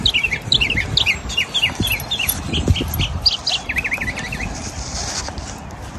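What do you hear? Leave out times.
A songbird singing one phrase. It opens with a quick run of repeated chirps, goes into a string of varied short whistled notes, and ends in a brief trill. Low rustling of footsteps in grass runs underneath.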